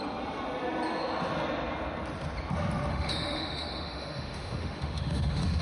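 Floorball play in a sports hall: plastic sticks and ball knocking, with sharp knocks about two seconds in and a heavier thud around five seconds in, all echoing in the hall.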